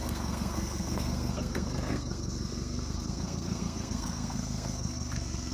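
LDV T60 ute's four-cylinder turbo-diesel engine running steadily at low revs as the ute crawls over rocks on a dirt track, with an even low throb and a few faint clicks.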